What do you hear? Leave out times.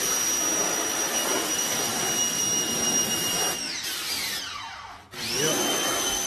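Pressure washer running, its jet hissing against the engine bay's sheet metal over a steady high motor whine.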